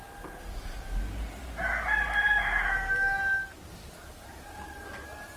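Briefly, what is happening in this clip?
A rooster crowing.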